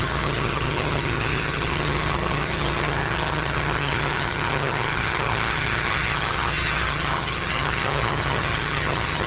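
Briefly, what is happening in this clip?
Pressure washer running steadily, its motor humming under the hiss of the water jet blasting grime off a diesel engine block.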